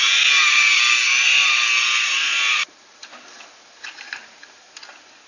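Small electric motor of a building-block toy truck running with a steady buzzing whine, cut off abruptly about halfway. It is followed by faint, scattered clicks of plastic toy parts being handled.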